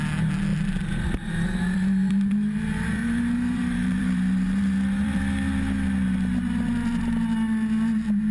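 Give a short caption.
1988 Suzuki GSX-R750J Slingshot's inline-four engine heard on board under way, its revs rising and falling through the bends.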